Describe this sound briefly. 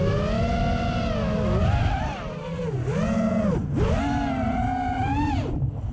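A six-inch FPV quadcopter's Hobbywing 2405 2250kv brushless motors spinning HQ 6030 three-blade props.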